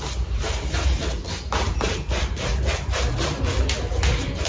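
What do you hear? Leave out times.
Shaving brush working thick shaving-soap lather over the face and neck.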